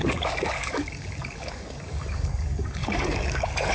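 Shallow seawater lapping among shore rocks over a steady low rumble of wind on the microphone. A few faint, brief sounds come about a second in and again near the end.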